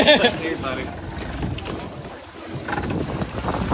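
A short loud exclamation from a passenger at the start, then low water sloshing against a boat hull with wind on the microphone.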